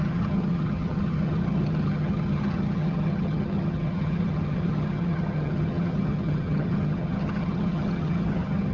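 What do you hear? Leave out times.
Motorcycle engine running steadily at road speed, with wind rumbling on the microphone.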